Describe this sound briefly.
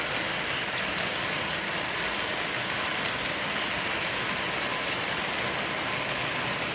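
Märklin H0 model ore hopper wagons rolling past on the track.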